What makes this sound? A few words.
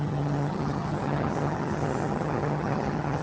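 wind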